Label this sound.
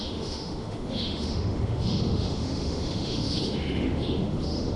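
bird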